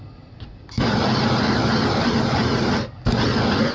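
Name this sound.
torch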